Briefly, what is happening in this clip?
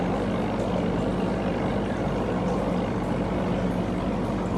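Steady bubbling of an aquarium sponge filter's air stream, with faint ticks of bubbles breaking, over a low steady hum.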